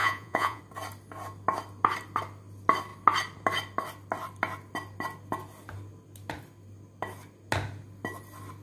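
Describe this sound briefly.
Wire whisk beating a batter of egg, milk and semolina in a plastic bowl.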